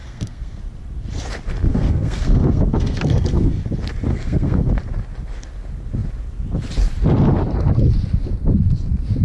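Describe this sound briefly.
Wind buffeting the microphone in gusts, a loud low rumble that swells and fades unevenly.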